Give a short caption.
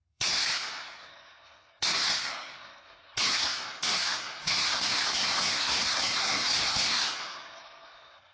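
Hi-Point 995TS 9mm semi-automatic carbine firing.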